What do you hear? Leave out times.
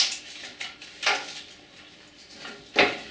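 Irregular metallic clicks, knocks and clatter from hands working the upper film reel housing of a Bauer B 8 B 35 mm cinema projector.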